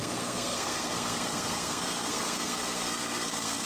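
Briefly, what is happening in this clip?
JCB 3DX backhoe loader's diesel engine running steadily while its front loader bucket pushes and levels heaped soil, its pitch wavering a little as the load changes.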